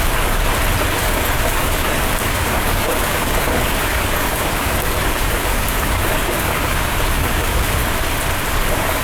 A big threatening storm, on a wet hot evening.
Court-St.-Étienne, Belgium